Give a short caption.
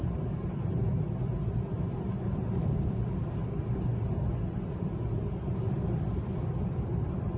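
Steady low rumble of road and engine noise inside a moving car's cabin.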